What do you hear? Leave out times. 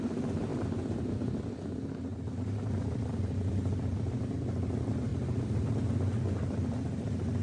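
Engines of several small modified motorcycles running steadily as they ride along together in a group, a continuous drone.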